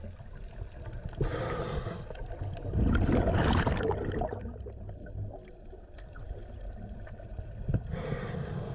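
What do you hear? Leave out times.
Scuba diver breathing through a regulator underwater: a short hiss of inhalation.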